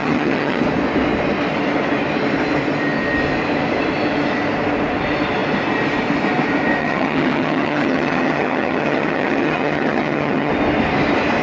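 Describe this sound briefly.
Enclosed autorack freight cars rolling past at steady speed: a continuous rumble and rattle of steel wheels on rail, swelling and easing a little as cars go by, with faint high wheel squeal now and then.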